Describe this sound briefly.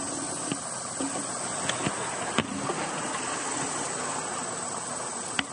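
Steady machine-like hum and hiss with a thin, high, steady whine over it, broken by a few sharp clicks.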